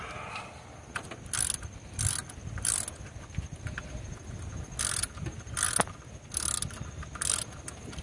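Hand ratchet clicking in about seven short bursts of strokes as it works the bolts loose on an E36 BMW's water pump pulley.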